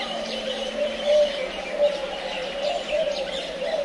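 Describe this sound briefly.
Birds calling.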